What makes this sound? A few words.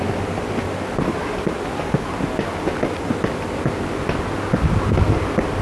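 footsteps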